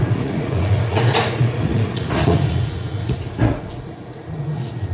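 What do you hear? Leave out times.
Thick onion-and-tomato stew simmering in a pot, with about five separate pops as bubbles burst at its surface, over a low steady hum.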